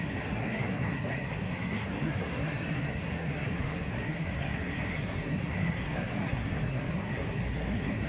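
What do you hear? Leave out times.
Covered grain hopper cars of a freight train rolling past close by: a steady, loud rumble of steel wheels on rail, with a thin high-pitched tone running through it.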